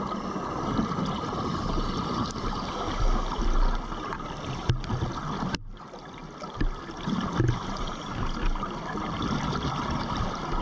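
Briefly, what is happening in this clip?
Steady underwater rushing and bubbling from a diver's air bubbles and breathing gear, heard close at the submerged camera.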